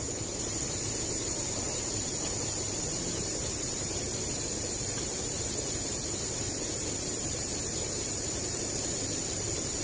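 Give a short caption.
Maxi jumbo roll toilet paper production line running at speed: a steady high-pitched whine over a constant hiss and a busy low mechanical rumble.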